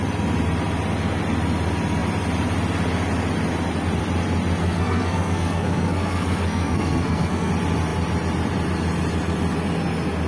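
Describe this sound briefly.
Shantui 90-ton mining dump truck's diesel engine running steadily under load while its hydraulic hoist raises the dump bed to tip a load of rock.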